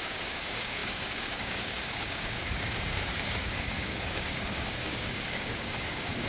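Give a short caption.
Steady rain falling in a thunderstorm.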